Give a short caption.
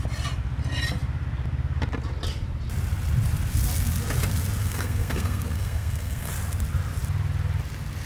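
Duck on a metal skewer roasting over glowing embers, sizzling.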